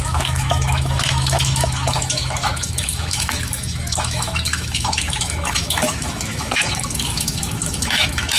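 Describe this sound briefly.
Metal spoon scraping the guts out of a split whole fish: wet squelching and scraping.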